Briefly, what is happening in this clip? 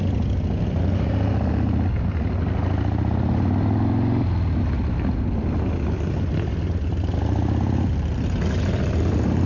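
1997 Harley-Davidson Dyna Low Rider's 1340 cc Evolution V-twin running as the bike pulls away and accelerates up through the gears, the pitch climbing and dropping at each shift.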